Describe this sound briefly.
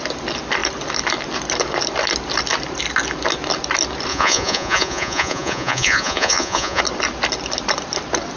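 Close-miked biting and chewing of a fried cheese ball, with many short, sharp crackles of its crust throughout.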